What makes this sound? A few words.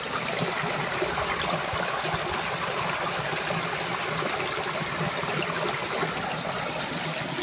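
stream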